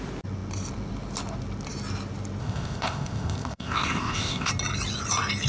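Molten beeswax being stirred in a stainless steel melting pot, the stirring stick scraping and clinking against the metal from about two-thirds of the way in. A few separate sharp clicks come before it.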